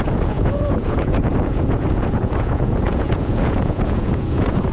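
Heavy wind buffeting the microphone of a camera on the bow of a bass boat running across choppy lake water, a loud steady roar with the splash and slap of spray and waves against the hull.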